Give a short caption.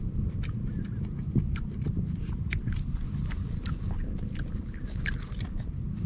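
A person chewing food close to the microphone, with wet mouth smacks and scattered crunchy clicks, over a low steady rumble.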